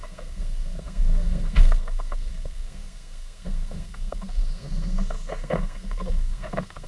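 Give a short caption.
Low rumble and frequent knocks from a rotomolded plastic fishing kayak (Jackson Kayak Coosa HD) as the angler shifts his weight and handles gear, picked up through a camera mounted on the hull.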